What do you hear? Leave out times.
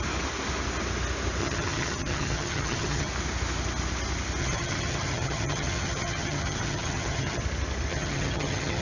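Tractor engine running steadily under load, driving a grain thresher through its shaft: a deep engine drone with the thresher's steady mechanical noise over it.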